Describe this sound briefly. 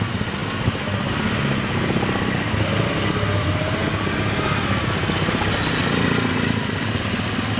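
Police motorcycle and police car engines running slowly at walking pace, a steady low engine hum with traffic noise.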